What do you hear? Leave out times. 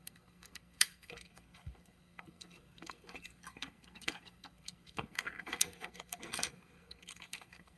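Scattered small clicks and knocks of plastic parts being handled and fitted together while reassembling a Roomba 650 wheel module.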